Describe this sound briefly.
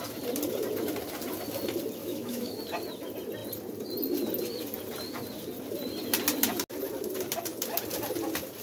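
A flock of domestic pigeons cooing, many low calls overlapping into a steady, unbroken chorus.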